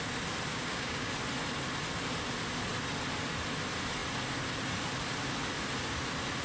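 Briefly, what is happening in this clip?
John Deere 6155R tractor's six-cylinder diesel running steadily under load while its front plow pushes snow off the road.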